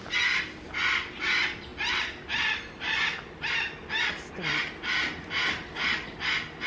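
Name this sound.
animal call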